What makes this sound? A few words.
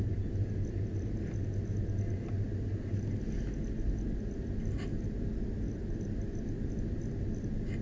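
background hum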